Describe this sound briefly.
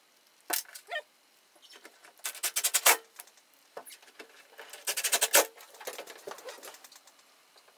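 Cordless driver running stainless steel screws into the base of an aluminum boat live well, in several short runs of rapid clattering with pauses between.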